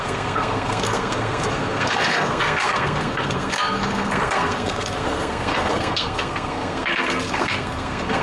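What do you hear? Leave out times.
Steel recovery chain clinking and rattling as it is handled and hooked up for rigging, in irregular clinks and short rattling bursts, over a steady low rumble.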